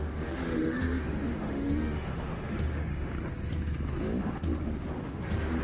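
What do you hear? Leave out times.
Husqvarna TX 300's two-stroke dirt bike engine revving up and down under throttle as it is ridden along a dirt trail.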